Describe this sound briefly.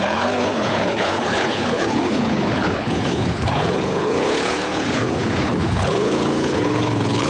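Rock bouncer's engine revving hard.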